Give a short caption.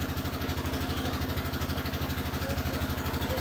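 An engine or motor running steadily with a fast, even pulse.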